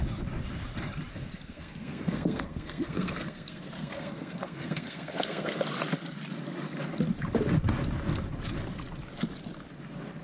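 A hooked bass thrashing and splashing at the surface beside a kayak as it is netted, with sharp knocks and sloshing water around the landing net.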